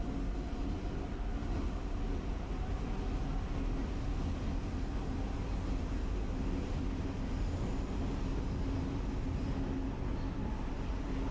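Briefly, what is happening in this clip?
Metro train heard from inside the car.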